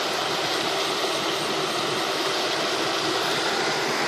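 Steady, even background noise with no distinct events.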